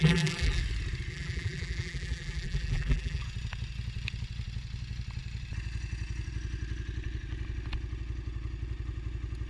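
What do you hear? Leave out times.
KTM 1290 Super Duke's V-twin engine through an SC-Project slip-on exhaust.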